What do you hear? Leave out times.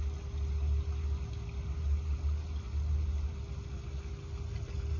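Wind rumbling on the microphone, swelling and easing unevenly, with a faint steady hum underneath.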